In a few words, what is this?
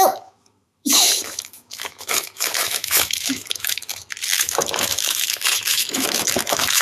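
foil wrapper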